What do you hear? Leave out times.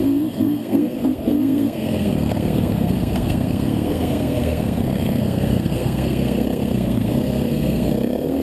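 2013 KTM 500 EXC's single-cylinder four-stroke engine heard on board while riding, the revs rising and falling as the throttle opens and closes, with brief drops in level now and then.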